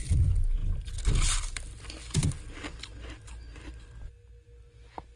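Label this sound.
freezer frost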